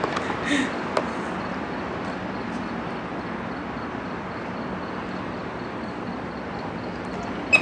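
A single cough, then steady background hiss of room noise with a few faint clicks while a burger is eaten from its cardboard box.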